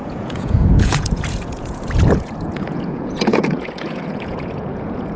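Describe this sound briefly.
Water sloshing and splashing around an inner-tube float as swim fins kick at the surface.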